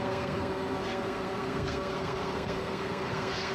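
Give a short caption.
Steady electrical hum of several held tones over hiss.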